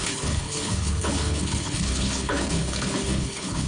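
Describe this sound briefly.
Snail meat with garlic and green chilli sizzling as it fries in butter in a small frying pan, with frequent small pops, while a wooden spatula stirs and scrapes it around the pan.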